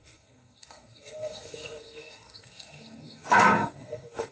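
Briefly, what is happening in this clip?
Crows cawing outdoors.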